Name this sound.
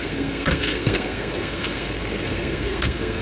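knocks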